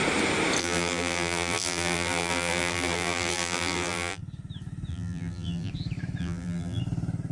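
A steady rushing noise with one short click, which cuts off abruptly about four and a half seconds in. An engine then runs steadily with a fast, even low pulse, and birds chirp over it.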